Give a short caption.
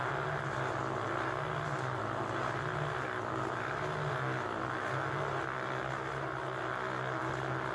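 Motorcycle engines running continuously inside a steel globe of death, the drone rising and falling in a repeating pattern as the bikes circle the sphere.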